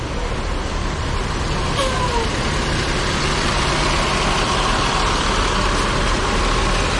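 Diesel engine of a Mercedes-Benz intercity coach running close by as the coach pulls away: a steady, loud, deep engine drone with a steady whine above it.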